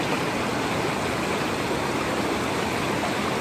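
Steady rushing of a small cascading waterfall and the shallow rocky creek flowing below it.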